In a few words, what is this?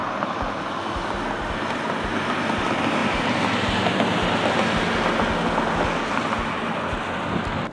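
vehicle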